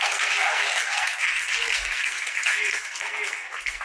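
Congregation applauding faintly after a line of the sermon, the clapping thinning out near the end.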